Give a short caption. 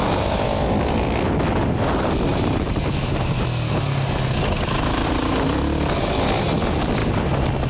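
Single-cylinder Yamaha WR250R engine heard from the rider's helmet camera, revving up and down again and again as the bike is ridden on the rear wheel, with wind rushing over the microphone.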